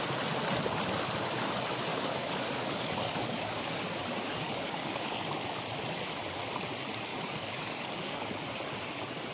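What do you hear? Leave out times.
Small rocky mountain stream rushing and splashing over stones, a steady sound of running water.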